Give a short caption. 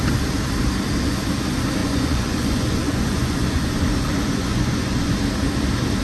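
Steady low rumble of a car heard from inside the cabin.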